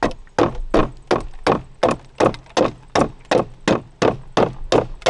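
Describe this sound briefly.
Large knife chopping and splitting a strip of bamboo held against a wooden block, shaping a bamboo spoon.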